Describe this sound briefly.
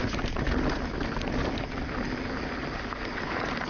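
Transition Sentinel full-suspension mountain bike ridden fast downhill on a dirt trail.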